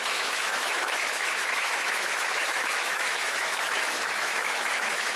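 Large audience applauding with dense, steady clapping.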